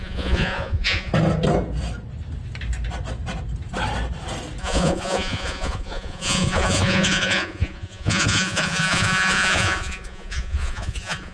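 Metal knocks, clinks and rubbing as the car's exhaust pipe is worked free under the car and lowered to the floor, with a louder stretch of scraping and clanking in the second half.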